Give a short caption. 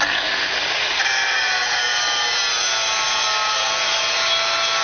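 Angle grinder cutting into a metal wheel clamp.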